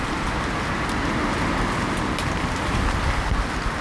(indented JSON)
{
  "title": "Warwick St, Newcastle upon Tyne, UK - City Stadium, Heaton/Shieldfield",
  "date": "2019-10-13 15:00:00",
  "description": "Walking Festival of Sound\n13 October 2019\nRaindrops in trees on City Stadium",
  "latitude": "54.98",
  "longitude": "-1.60",
  "altitude": "37",
  "timezone": "Europe/London"
}